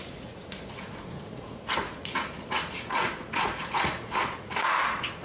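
Chef's knife chopping walnuts on a cutting board: a quick run of sharp chops, about three to four a second, starting about two seconds in.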